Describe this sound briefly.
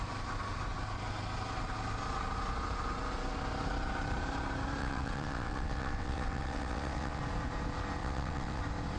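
Kawasaki Ninja 250R's parallel-twin engine running under way as the bike gently accelerates.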